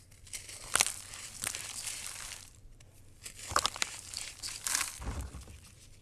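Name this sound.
gym chalk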